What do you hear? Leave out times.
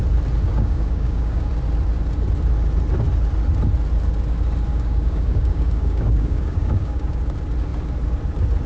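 Steady low rumble inside a stationary vehicle's cabin, with rain on the windshield and the wipers sweeping across the wet glass.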